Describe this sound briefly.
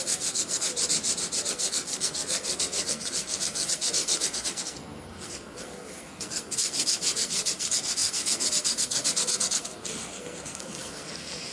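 Felt-tip marker colouring on paper.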